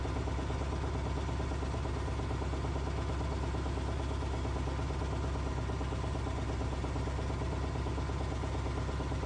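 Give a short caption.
Machinery running steadily: a constant low engine-like hum that holds the same pitch and level throughout.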